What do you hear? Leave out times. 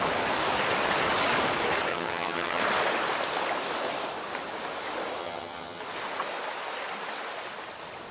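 Sea surf: waves breaking and washing in, a steady rush of water that swells and fades in slow surges.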